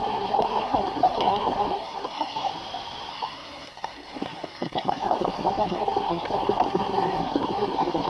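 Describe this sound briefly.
A scuba diver breathing through a regulator, heard faintly underwater.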